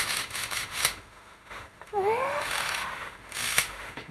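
Sharp plastic clicks and rattles from handling a Beyblade top and its launcher, a few in the first second and another near the end. About two seconds in, a brief rising hum from the child.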